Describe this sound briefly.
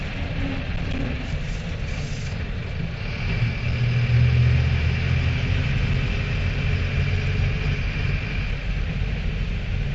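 Mercedes-Benz LO-914 minibus's OM904 four-cylinder diesel running under way, heard from on board.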